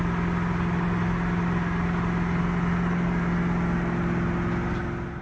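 Massey Ferguson 4880's V8 diesel engine running at a steady drone under load, heard from inside the tractor's cab as it pulls tillage equipment through the field. Near the end the sound drops to a quieter, more distant engine.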